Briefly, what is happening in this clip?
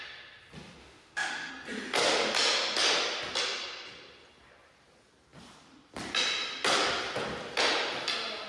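Wooden singlesticks clacking together in three quick exchanges of sharp strikes, several strikes each, with each crack trailing off in the echo of a bare hall.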